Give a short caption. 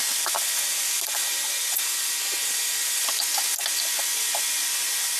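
Edge beveler shaving the edges of veg-tan holster leather.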